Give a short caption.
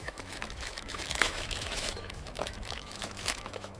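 Crinkling and rustling of the portable espresso maker's packaging, a cardboard box and clear plastic wrap, being opened and handled. It comes as many small, irregular crackles and clicks.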